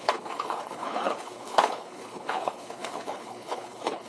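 Plastic toy dart blasters being handled and swapped: a few sharp, spaced clacks and knocks of hard plastic, the loudest two near the start and a little before the middle.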